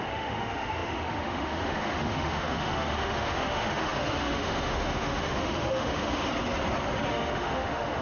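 A Class 156 Sprinter diesel multiple unit running into the platform and passing close by: its underfloor diesel engines and the wheels on the rails grow louder to a peak about five and a half seconds in, then ease as the last carriage goes past.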